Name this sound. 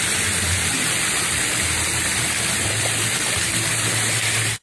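water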